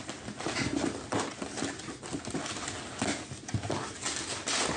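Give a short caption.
Small cardboard shipping box being cut open along its tape and its flaps pulled apart: repeated scraping, tearing and rustling of cardboard and packing tape, with light knocks against the box.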